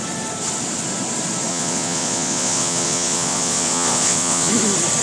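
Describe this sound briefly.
Car wash equipment running: a steady hiss of water spray over a steady machine hum.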